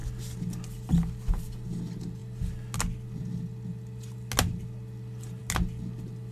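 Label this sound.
card toploaders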